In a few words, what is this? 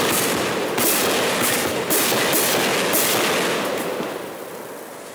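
firework cake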